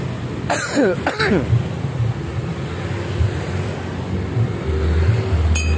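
A steady low engine rumble runs underneath, with a short cough or throat-clear about half a second in.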